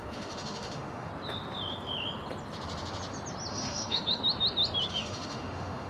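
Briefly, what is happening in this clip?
Great tit calling: a short falling call.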